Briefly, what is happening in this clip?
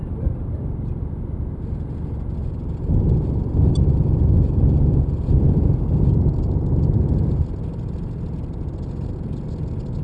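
Car driving at speed, heard from inside the cabin.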